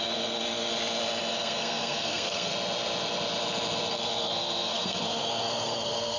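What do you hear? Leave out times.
LGB garden-scale model locomotive running: the electric motor and gearbox give a steady whine as the wheels roll on the metal track, with a few faint clicks.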